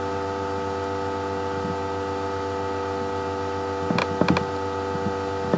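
Steady electrical mains hum with several constant tones, interrupted by two short clusters of clicks, about four seconds in and again near the end.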